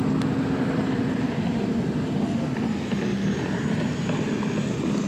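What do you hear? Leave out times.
Unlimited hydroplane's turbine engine at racing speed.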